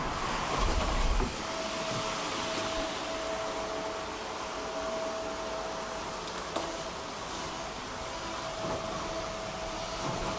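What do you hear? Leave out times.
Steady running noise of an electric tram heard from on board: a rushing hum with a constant mid-pitched electrical tone over it, and a couple of faint clicks.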